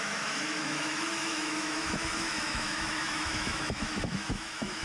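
Compressed air blasting out of a tub spout through an opened shower valve, a loud steady hiss with a steady tone under it, turning to irregular sputtering and popping from about two seconds in. It is the air blow-out of the plumbing for winterization, purging the water from the line.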